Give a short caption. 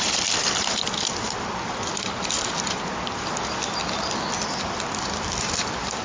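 Light crackling and rustling of twigs and dry forest-floor litter being pushed aside by hand and with a stick.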